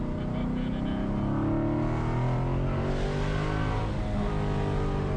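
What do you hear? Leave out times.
Dodge Challenger Scat Pack's 392 (6.4-litre HEMI V8) with its resonators cut out, heard from inside the cabin: the engine pulls hard.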